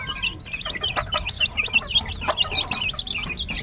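Native chicken chicks peeping rapidly and continuously in short, high calls while feeding, with sharp taps scattered through as they peck at the clay feed bowl.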